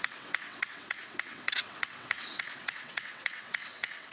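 Hammer tapping a steel chisel against shale in quick, even strokes, about three or four a second, each with a short metallic ring: carefully chipping a fossil free from the rock.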